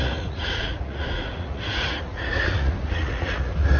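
A hiker breathing hard and fast, close to the microphone, about two breaths a second, over a low rumble.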